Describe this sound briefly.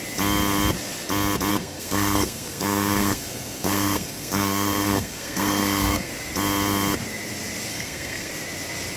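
Marcopolo MP 100i dot peen marking machine hammering characters into a steel shaft: its marking pin strikes in short buzzing bursts with brief pauses between them.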